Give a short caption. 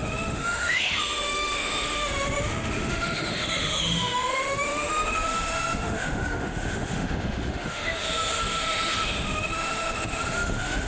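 Electric go-kart motor whining under the driver, its pitch rising and falling with speed and dipping several times as the kart slows, over steady tyre and track noise.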